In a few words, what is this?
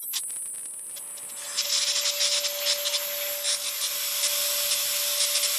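fogger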